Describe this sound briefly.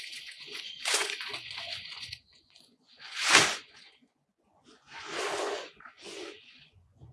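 Rustling and crinkling of a Godox octagon softbox's black fabric being handled with gloved hands, in long bursts.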